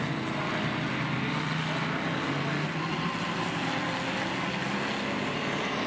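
A pack of stock cars' engines running hard around a short oval track as a steady, loud, overlapping engine noise with no single car standing out.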